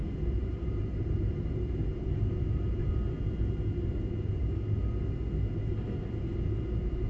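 Tower crane machinery running in the operator's cab: a steady low rumble with a faint, even high-pitched whine above it.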